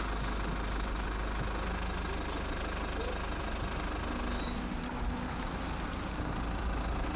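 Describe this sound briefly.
A steady low mechanical hum runs throughout, with a few short light knocks of plastic toy cars being handled and set down on a foam mat.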